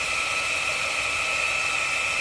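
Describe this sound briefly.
Handheld blow dryer switched on for a short blast.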